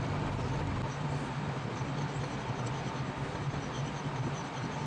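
Newborn kittens suckling at their mother, with faint high squeaks over a steady low hum.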